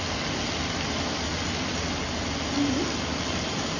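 Steady sizzle of shallots, tomato and vegetables frying in oil in a clay pot.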